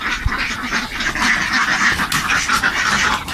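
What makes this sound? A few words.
duck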